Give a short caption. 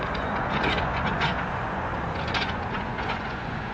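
Hydraulic hammer on a Caterpillar backhoe loader's boom pounding old concrete in rapid, continuous blows over the machine's running diesel engine.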